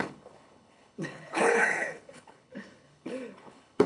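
A person coughing in several short fits, loudest about one and a half seconds in, with a sharp knock near the end.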